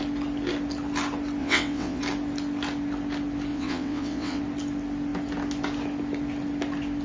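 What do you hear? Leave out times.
Close-up eating by hand: wet mouth clicks and chewing with fingers working fried rice on a paper-lined metal tray, heard as many small irregular clicks.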